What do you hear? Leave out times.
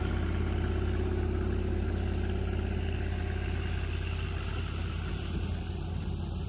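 Stationary engine powering an irrigation well pump through a right-angle gear drive, running steadily at constant speed to supply water to a center pivot.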